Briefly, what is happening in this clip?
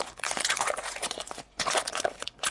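Foil wrapper of a 2017 Panini Elite Extra Edition baseball card pack being torn open and crinkled by hand: an irregular run of sharp crackles and rustles.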